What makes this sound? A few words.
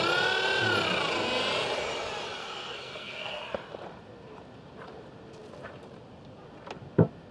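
electric drill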